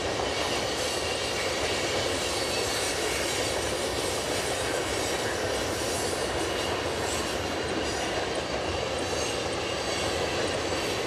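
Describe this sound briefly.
Long string of freight tank cars rolling past, a steady noise of steel wheels on rail.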